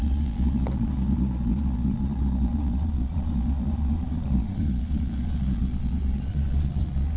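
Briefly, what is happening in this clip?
Supercharged V6 car engine idling steadily, heard from inside the cabin. The idle is holding rather than hunting up and down, though still a bit lumpy.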